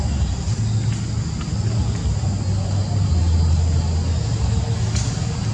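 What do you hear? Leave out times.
Wind buffeting the microphone: a low rumble that swells in gusts several times, over a steady thin high-pitched hiss, with a few faint clicks.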